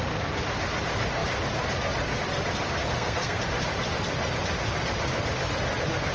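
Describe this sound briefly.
Engines of several vintage farm tractors running at low speed as they drive past one after another in a slow parade.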